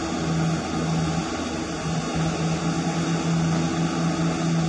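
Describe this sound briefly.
Radio-controlled hydraulic model of a CAT 336 excavator working, its hydraulic system giving a steady hum.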